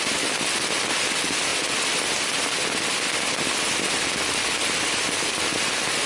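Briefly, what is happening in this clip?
Steady rain falling onto standing floodwater and shrub leaves, an even hiss made of countless small splashes.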